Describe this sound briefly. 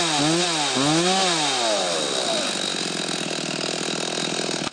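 Homelite 33cc two-stroke chainsaw idling.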